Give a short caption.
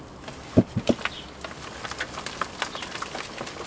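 Compost being sifted through a plastic mesh crate used as a sieve: a faint steady rustle and patter of soil falling through.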